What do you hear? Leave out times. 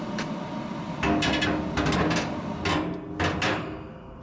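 Parts of a pellet smoker grill being put back into the grill: a handful of separate clanks and knocks.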